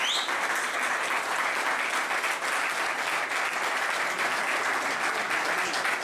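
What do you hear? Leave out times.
Audience applauding steadily after a drum performance.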